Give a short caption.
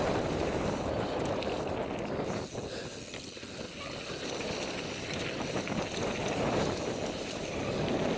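NS Bikes Soda mountain bike descending a packed-dirt flow trail at speed.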